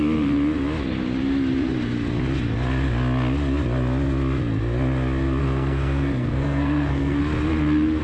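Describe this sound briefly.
2019 Husqvarna FC350 motocross bike's four-stroke single-cylinder engine, heard close up on board while being ridden hard around a dirt track. Its pitch repeatedly climbs as the throttle opens and falls away as it is shut off.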